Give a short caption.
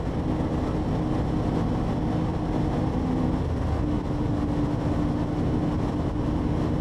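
Motorcycle engine running steadily at highway cruising speed under heavy wind rush on the microphone.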